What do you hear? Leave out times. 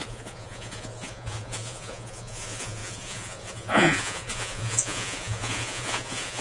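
Plastic card-pack wrapper and bubble wrap rustling and crinkling under the hands in many small crackles, over a low steady hum.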